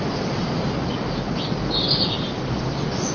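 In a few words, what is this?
ambient noise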